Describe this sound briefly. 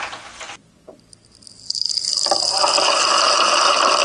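Mr. Bubble Magic Bath Crackles, popping-candy-style granules, poured into bath water and dissolving with scattered crackles and pops.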